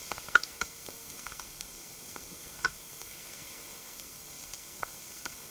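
Small dog gnawing a very hard, almost plastic-like rice bone chew: irregular sharp clicks of teeth on the chew, the loudest about half a second in and near three seconds, with a few more near the end.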